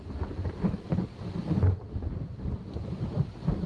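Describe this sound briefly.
Steady heavy rain.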